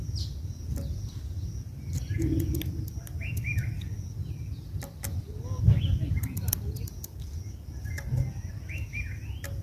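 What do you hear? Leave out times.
Wild birds chirping in short, scattered calls on and off, over a steady faint high-pitched insect buzz and a low rumble of outdoor noise, with a few sharp clicks.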